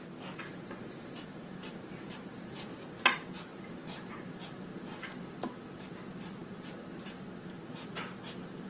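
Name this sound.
marker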